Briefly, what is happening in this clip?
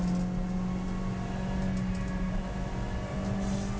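Suzuki Swift Stage 2's engine heard from inside the cabin, pulling hard at high revs with its note climbing slowly, over tyre and road noise.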